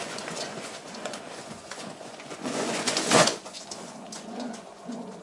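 A five-week-old Shetland sheepdog puppy making soft vocal sounds, with one louder sudden noise about three seconds in.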